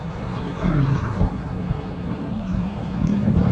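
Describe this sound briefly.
Road traffic heard from a riding e-bike.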